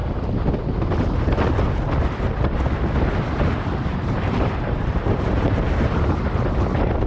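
Strong wind buffeting the microphone: a loud, steady, low rumble of noise.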